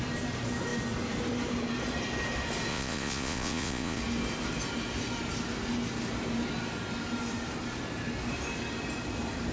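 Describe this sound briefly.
Double-stack intermodal well cars rolling past on jointed track.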